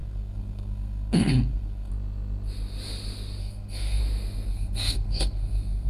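A person coughs once into a microphone about a second in, followed by a couple of breathy hisses and two short clicks near the end, over a steady low electrical hum.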